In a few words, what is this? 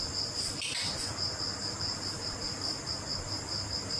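insect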